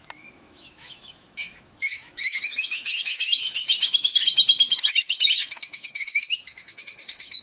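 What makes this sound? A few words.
cockatiel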